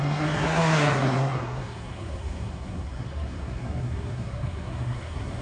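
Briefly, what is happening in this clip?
Whipple-supercharged 5.0L V8 of a 2021 Ford F-150 revved hard again and again, its pitch sweeping up and falling back, while the tires spin and squeal on the asphalt.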